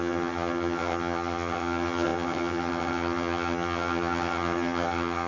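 CNC lathe turning a bar: the spindle drive hums steadily while the turning tool takes a roughing cut along the outside diameter, with a grinding cutting noise and a fine crackle of curled chips breaking off and striking the guarding. The cut starts at the very beginning and eases for a moment near the end.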